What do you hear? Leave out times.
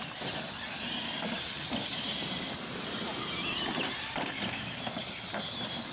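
Radio-controlled monster trucks racing over a dirt track: a steady whine from their motors and gears, with several sharp knocks as they bounce and land over the ramps and obstacles.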